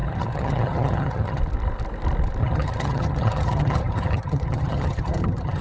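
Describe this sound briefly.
Wind buffeting a bicycle-mounted camera's microphone while riding, a heavy steady rumble.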